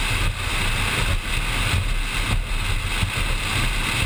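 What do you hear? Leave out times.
Offshore powerboat running at speed: a steady engine drone under a loud rush of wind and spray noise over the deck-mounted microphone, with frequent small buffets.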